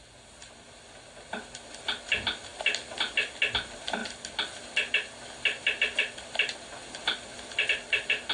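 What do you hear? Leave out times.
Light, sharp clicks in quick runs of several at a time, with short gaps between the runs: buttons or keys being pressed while a search is typed in.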